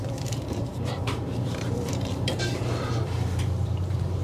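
Hand-held armoured-cable stripping tool being turned around steel-wire-armoured cable to score a ring through the armour wires: irregular metallic scraping and clicking, over a steady low hum.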